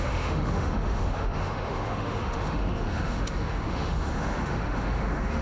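Car driving along a road, its engine and tyre noise heard from inside the cabin as a steady, even din.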